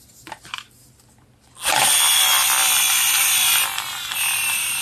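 Toy car's friction flywheel motor spun up suddenly about one and a half seconds in. Its gears whirr with a rattling buzz from the small plastic noise-maker tab, and the pitch falls steadily as the flywheel runs down.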